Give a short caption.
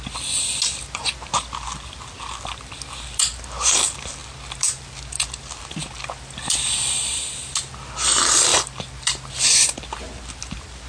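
Wet sucking and slurping on a peeled mango's flesh, close up, with many sharp mouth smacks and clicks and a few longer slurps.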